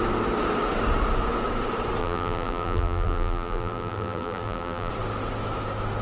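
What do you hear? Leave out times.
Komatsu GD655 motor grader's diesel engine running under load as the grader works its blade through loose soil: a steady drone with a constant high whine over it, the low rumble swelling a couple of times.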